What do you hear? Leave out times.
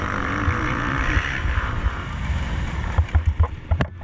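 KTM 250 SX-F four-stroke single-cylinder motocross engine racing, its revs climbing and dropping again and again as it is ridden hard through the gears. A heavy, jolting low rumble runs underneath.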